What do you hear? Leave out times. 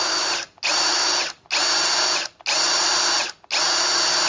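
Cordless brushless drill (DCK KDJZ03-13) boring a metal bit through thick steel plate.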